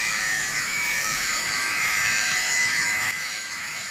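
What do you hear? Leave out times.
Xiaomi Enchen Sharp 3S cordless electric hair clipper running with a steady high buzz as it trims hair around the ear.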